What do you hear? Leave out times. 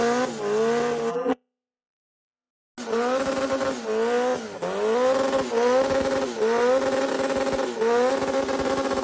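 Honda car engine revved hard again and again.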